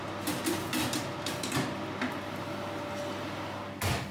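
A metal baking tray is slid onto an oven rack with a few light clicks and scrapes in the first two seconds. About four seconds in, the oven door shuts with one loud thud.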